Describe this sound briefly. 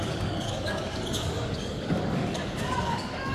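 A basketball being dribbled on the gym floor during live play, bouncing repeatedly, mixed with players' and spectators' shouts in a large indoor gym.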